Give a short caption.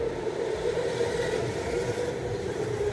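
Electric go-karts running laps on an indoor track: a steady hum that wavers gently in pitch as the karts speed up and slow, over a wash of tyre and hall noise.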